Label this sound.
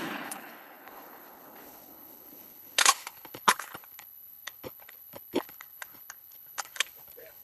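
rifle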